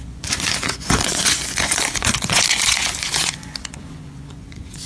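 Empty foil trading-card pack wrappers crinkling and being crumpled by hand, a dense crackle starting about half a second in and stopping about three and a half seconds in.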